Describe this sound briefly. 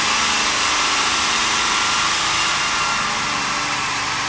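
Stock 6.7L Cummins inline-six turbo-diesel in a 2014 Ram pickup making a full-throttle baseline pull on a chassis dyno: the engine comes in sharply and builds steadily.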